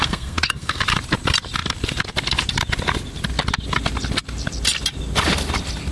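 Steel tire irons clanking and knocking against a steel tractor wheel rim as the tire's bead is levered off, in a run of irregular sharp knocks, with scraping and shuffling on gravel.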